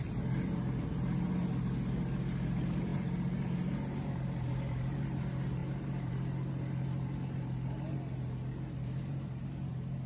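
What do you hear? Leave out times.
Engine of a jet-propelled amphibious sports-car boat running steadily at low speed.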